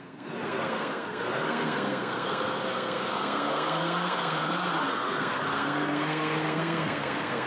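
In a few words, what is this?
off-road vehicle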